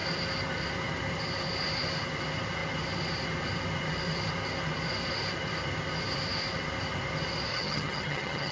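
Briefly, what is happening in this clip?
Surface grinder wheel being dressed to a 30-degree taper by a single-point diamond on a hand-traversed angle dresser: the steady whine of the running spindle under a high grinding hiss that comes and goes with each pass of the diamond.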